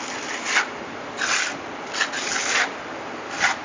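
A trowel scraping wet thin-coat cement patching mortar across a concrete floor, spreading it out to the edges in about five short strokes.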